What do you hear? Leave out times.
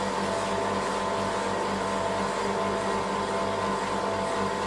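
Steady electrical hum of a rolled ice cream cold plate's refrigeration unit, holding several constant tones. Over it come a few light clicks and taps as avocado is scraped from its skin with a knife and dropped onto the steel plate.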